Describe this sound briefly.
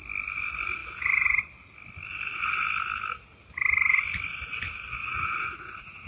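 Frogs trilling in a faint night chorus: repeated short pulsed trills from several frogs overlapping, over a steady high chirping of insects.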